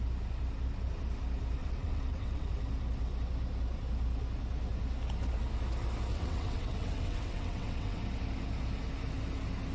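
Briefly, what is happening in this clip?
Scania R tractor unit's engine idling steadily, a low, even rumble heard from inside the cab.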